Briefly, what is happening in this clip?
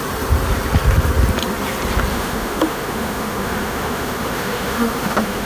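Honey bees humming steadily over an open hive, with scattered short clicks and knocks from wooden hive frames being handled.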